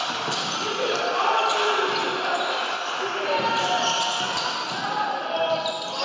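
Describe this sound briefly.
Basketball being dribbled on a hardwood court during live play, with voices calling out and echoing around a sports hall.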